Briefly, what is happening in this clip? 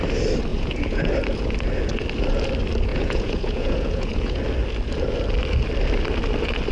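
Mountain bike tyres rolling over a loose gravel dirt track, a steady crackling crunch dotted with small clicks and rattles from the bike.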